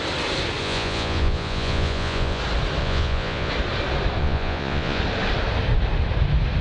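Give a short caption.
Airbus A400M's four TP400 turboprop engines as the aircraft flies low past.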